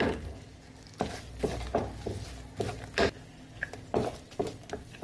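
A wooden spoon stirring mixed vegetables and egg in a non-stick frying pan, knocking and scraping against the pan in quick, irregular strokes.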